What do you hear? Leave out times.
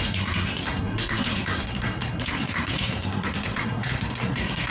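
Continuous typing on a Salamander TKL mechanical keyboard with unlubed, well broken-in stock Cherry MX Brown tactile switches, a PBT plate in a sandwich mount with no dampening, and Cherry-profile POM keycaps: a steady, dense stream of key clacks.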